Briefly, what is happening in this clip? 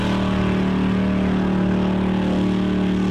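Mud bog truck's engine held at high revs at full throttle, its pitch nearly steady, while the tyres churn through deep mud and throw it up.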